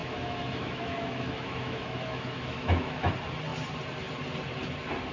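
An 81-722.1 metro car running in over the rails, a steady rumble with a faint whine that fades out partway through, as it pulls into a station. Two heavy thuds come about two and a half seconds in, a fraction of a second apart.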